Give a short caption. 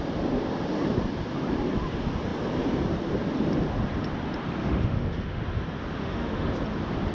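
Surf breaking and washing up the beach in a steady rushing wash, with wind buffeting the microphone.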